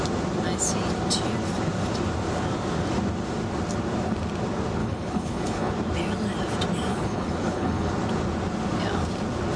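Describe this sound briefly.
Steady road and tyre noise inside the cabin of a 2011 VW Tiguan SEL 4Motion cruising at highway speed, an even hum with no sudden events.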